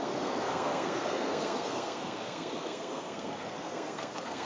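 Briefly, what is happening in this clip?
Ocean surf washing up on a sandy beach.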